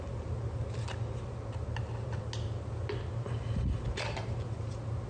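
Plastic housing of a CEE form industrial connector clicking and knocking as it is unlatched at its notch and pulled apart by hand: scattered light clicks, a low knock a little past three and a half seconds in and a louder clack near the end, over a low steady hum.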